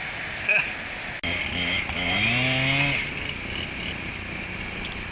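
Chainsaw cutting into a large redwood log: its engine revs up about one and a half seconds in, runs at high speed for a little over a second, then eases back to a lower, steadier run. Before it, a steady hiss of wind and surf, with one short loud voice-like sound under a second in.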